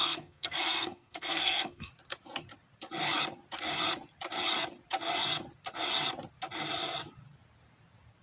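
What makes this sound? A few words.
chainsaw file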